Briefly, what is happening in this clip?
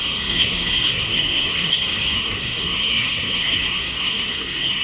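Typhoon-force wind rushing steadily past the building.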